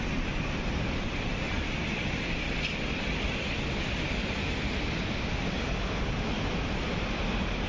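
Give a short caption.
Steady rushing of the Saraswati river's waterfall plunging through a narrow rock gorge, an even water roar throughout.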